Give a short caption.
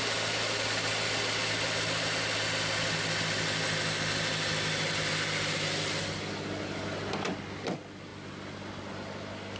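A car's dash chime beeps several times.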